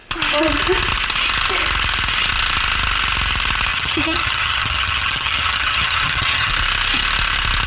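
Sustained automatic gunfire from an old film soundtrack, a steady rapid rattle starting about half a second in, with a few brief spoken words.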